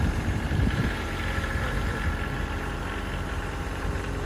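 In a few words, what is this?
tractor engine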